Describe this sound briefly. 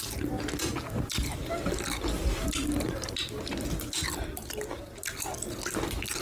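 Close-miked ASMR eating sounds of a person chewing amala with ewedu and gbegiri soup: irregular mouth clicks and smacks come thick and fast.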